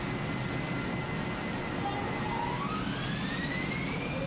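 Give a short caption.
MAX light rail train pulling out of the station under steady rain. Its traction motors give an electric whine of several tones that rises, holds, steps up and rises again as the train gathers speed.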